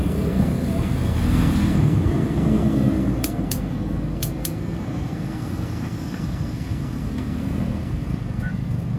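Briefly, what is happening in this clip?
Low rumble of passing vehicles that swells and fades several times, with a few sharp clicks scattered through.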